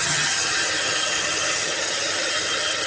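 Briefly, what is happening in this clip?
Handheld craft heat gun running steadily, its small fan blowing hot air over wood cutouts to dry the chalk paste on them.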